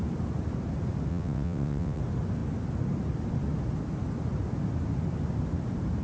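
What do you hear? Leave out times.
Steady, unchanging white noise with most of its weight in the low range, a continuous deep hiss. It is a baby-soothing noise track, meant to imitate the sound of the womb.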